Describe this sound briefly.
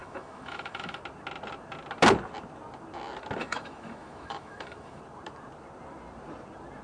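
Manual tire changer worked by hand: its steel bar clanking against the changer and a steel wheel rim as a tire is levered off, with scattered sharp metal knocks.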